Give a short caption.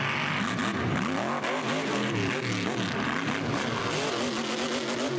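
Mega truck's engine revving hard at high throttle, its pitch climbing and falling again and again.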